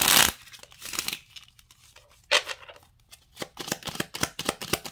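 Tarot deck drawn out of its cardboard box with a loud papery scrape, followed by a few more rustles, then the cards shuffled by hand in a quick run of clicks and slaps in the last couple of seconds.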